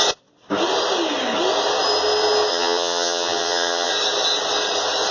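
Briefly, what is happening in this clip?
Bench-mounted circular saw running steadily, its blade cutting notches into a pine 2x3 batten.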